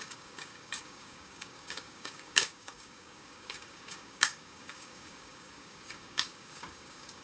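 Irregular sharp clicks and taps, two much louder than the rest about two and a half and four and a half seconds in, over a steady soft hiss.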